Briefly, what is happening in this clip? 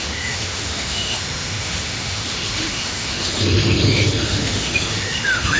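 Outdoor nature ambience: birds chirping and calling in short notes over a steady background hiss.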